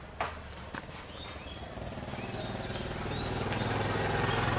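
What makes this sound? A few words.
vehicle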